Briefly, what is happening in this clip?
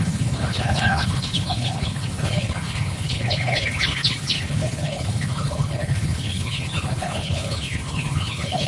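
Background bird calls: three bursts of fast, high rattling trills, with short clucking calls repeating throughout over a steady low hum.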